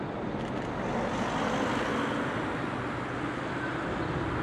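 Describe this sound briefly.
Street traffic.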